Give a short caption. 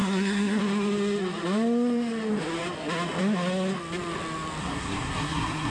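A 125-class motocross bike's engine under race load, heard up close: it revs up and drops back again and again as the rider accelerates, shifts and rolls off for the track's jumps and turns.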